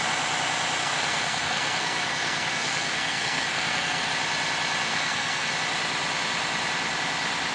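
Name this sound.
truck hydraulics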